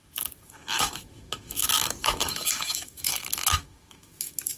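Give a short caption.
Small hard-plastic toy doctor-set pieces being handled: scattered sharp clicks and taps.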